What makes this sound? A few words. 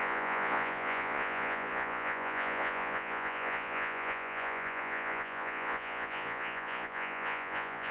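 applause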